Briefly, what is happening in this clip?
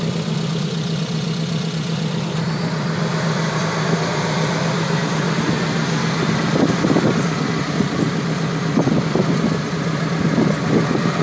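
Suzuki Sierra (Samurai) engine running steadily at low revs as the 4x4 crawls down a steep dirt slope in low range on 4.16 reduction gears.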